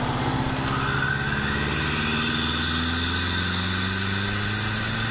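Subaru WRX's turbocharged flat-four boxer engine running at a fairly steady speed. It cuts in suddenly just after the start, and its pitch drifts only slightly.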